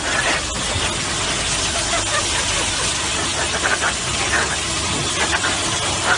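Steady rushing air from a dog-wash station's blower dryer blowing on a pug's coat. A few brief higher-pitched sounds come through it near the middle and near the end.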